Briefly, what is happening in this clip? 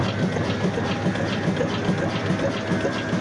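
Old horizontal single-cylinder stationary diesel engine, a Pakistani-made 'black engine', running steadily with its large flywheel turning. It gives an even, rapid mechanical clatter.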